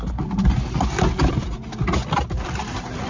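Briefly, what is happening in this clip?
A cardboard shipping box and its plastic packaging being opened by hand.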